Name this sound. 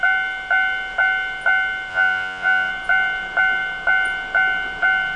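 crossing bell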